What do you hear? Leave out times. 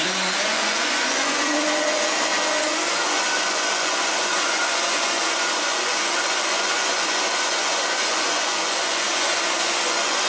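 Countertop blender running.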